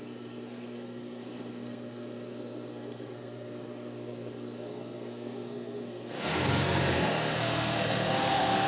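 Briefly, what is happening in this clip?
Morita Special 547 zigzag sewing machine stitching a test seam through denim after being threaded.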